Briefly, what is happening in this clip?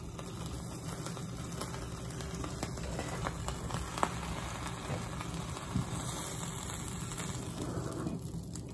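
Butter sizzling faintly in a frying pan as a ham and cheese sandwich grills over raised heat.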